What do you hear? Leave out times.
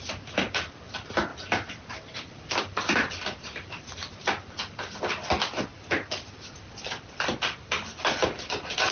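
A deck of tarot cards being shuffled by hand, overhand: a quiet, irregular run of soft card flicks and taps.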